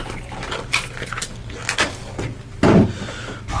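Three sharp clicks about a second apart, with lighter taps and a brief scuff between them, from trading cards and card boxes being handled on a tabletop.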